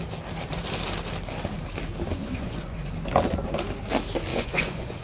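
Thin black plastic bag wrapping crinkling and rustling as it is pulled and torn off a cardboard box, with a few louder crackles in the second half.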